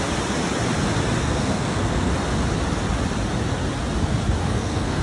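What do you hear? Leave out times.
Waterfall and fast mountain-river rapids rushing steadily, a continuous wash of water noise.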